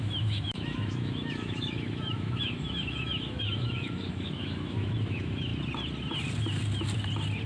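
Small birds chirping: a dense run of quick, short chirps throughout, over a low steady rumble.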